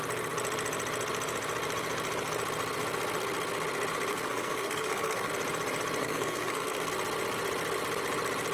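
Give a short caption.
Four-thread, two-needle serger (overlock machine) running steadily at speed, stitching a rolled hem along the fabric's edge.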